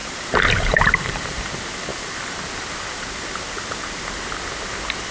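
Water splashing against a waterproof camera held in the surf: a short burst of crackling splashes about half a second in, over a steady hiss.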